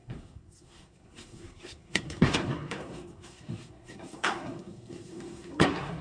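Footsteps and knocks on a pressed-metal tile roof: a few irregular thumps, the loudest about two and a half seconds in and again near the end.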